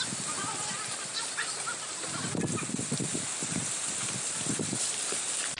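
Footsteps and the rustle of leaves and brush as a hiker walks through forest undergrowth on a trail: irregular soft thuds, most of them in the second half.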